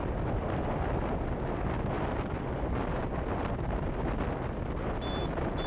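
Steady road and wind noise of a car driving, picked up by a dash-cam microphone. Two short high beeps come near the end.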